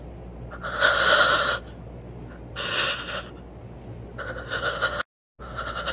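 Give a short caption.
A person panting heavily, out of breath.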